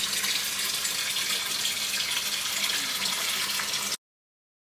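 Steady running water, cutting off abruptly about four seconds in.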